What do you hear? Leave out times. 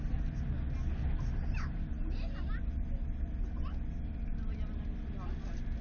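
Steady rumble of an SJ X2000 high-speed train running at speed, heard from inside the carriage. Indistinct voices talk in the background.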